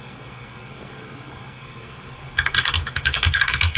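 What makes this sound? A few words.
mechanical keyboard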